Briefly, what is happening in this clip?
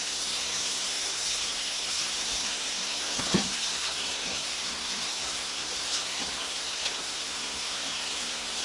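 Steady hiss of vegetables cooking in a steel kadai over a lit gas burner.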